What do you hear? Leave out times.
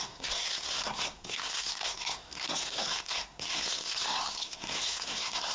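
Bare hand squeezing and kneading raw minced chicken with butter, paste and spices in a bowl: a continuous wet squelching and squishing.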